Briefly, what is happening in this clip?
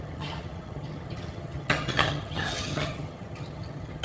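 Metal spoon clinking and scraping against a tin can and a plastic cup as canned lychees are scooped out and dropped in. It comes in a few scattered clusters of light clinks.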